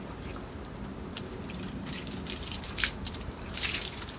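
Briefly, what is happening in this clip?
Water dripping and splashing off a wet dog being washed by hand, in irregular drops and small splashes.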